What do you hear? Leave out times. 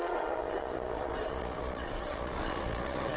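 A GO Transit diesel commuter train rolls past.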